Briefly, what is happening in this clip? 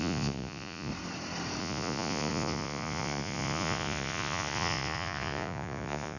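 Jet ski engine running and pumping water up the hose to a flyboard, its revs rising and falling as the rider lifts and settles.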